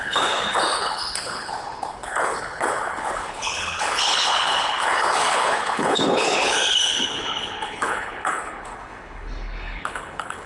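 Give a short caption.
Table tennis rally: the plastic ball clicking off bats and table at uneven spacing, with short high squeaks of shoes on the court floor.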